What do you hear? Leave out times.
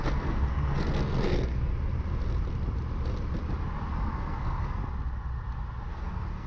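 Road and wind noise from a moving vehicle heard through a camera mounted low on it.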